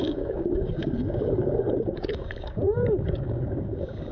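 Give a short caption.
Scuba diver's regulator breathing heard underwater.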